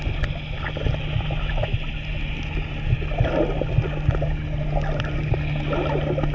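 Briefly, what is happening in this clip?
Underwater sound on a coral reef picked up by a submerged camera: a steady low hum under a continuous haze of water noise, scattered with many short sharp clicks and crackles.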